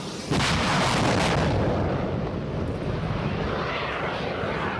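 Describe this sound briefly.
Anti-ship missile fired from a truck-mounted coastal launcher.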